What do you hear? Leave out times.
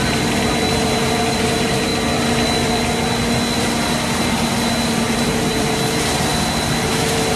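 PP/PS plastic sheet extrusion line running: a steady machinery hum from the extruder drive and roll stand, with a constant high whine over it.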